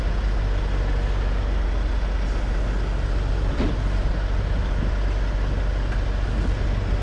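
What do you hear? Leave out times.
Heavy diesel dump truck's engine running, a deep steady drone.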